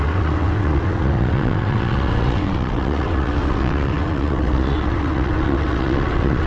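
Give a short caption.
Motorcycle engine running while the bike rides along, under a steady rush of wind and road noise.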